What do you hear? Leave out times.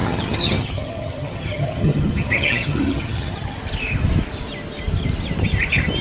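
Red-vented bulbul calling.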